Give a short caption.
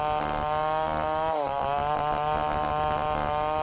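Two-stroke chainsaw running at full throttle, ripping a breadfruit log lengthwise into planks.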